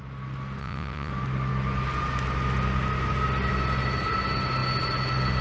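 Diesel railcar pulling out of a station: the engine runs with a low pulsing hum under a thin whine that rises slowly in pitch as it accelerates. The sound fades in over the first second or two.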